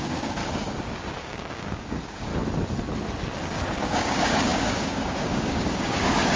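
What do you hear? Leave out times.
Freight cars of a long CSX mixed freight train, including boxcars, tank cars and covered hoppers, rolling past close by: a loud, steady rumble and clatter of steel wheels on the rails.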